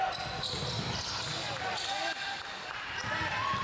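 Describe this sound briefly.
Basketball game in an echoing gym: players and spectators shouting and calling out over one another, with a basketball bouncing on the hardwood court and a few short, high squeaks.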